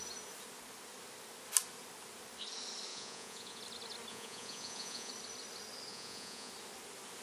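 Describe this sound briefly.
Italian honeybees buzzing around an opened bee package.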